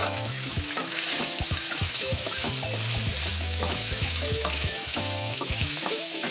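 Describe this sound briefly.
Cubes of parboiled pork belly sizzling as they fry in a little oil in a stainless steel wok, with a wooden spatula scraping and knocking against the pan as they are stirred.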